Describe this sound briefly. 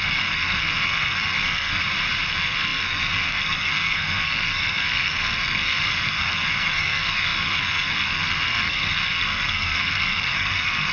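Steady tyre and wind noise of a car driving, heard from inside the car.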